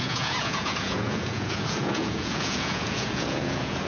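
Toyota AE86 Corolla driving slowly past at close range and pulling away, its engine and exhaust giving a loud, steady deep rumble.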